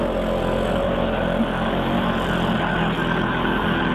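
Quad bike (ATV) engines running, the nearest one at a steady pitch while another quad pulls away up a steep hill.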